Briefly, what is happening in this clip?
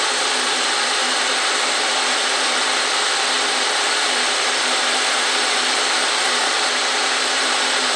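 Milling machine spindle running steadily with a constant hum as a small end mill in a Volstro rotary milling head takes a light cut in aluminum, the head being turned by hand.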